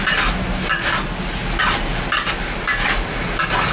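Spatula scraping and knocking against a steel wok while stir-frying, about two strokes a second, over the steady sizzle of beef and onion frying.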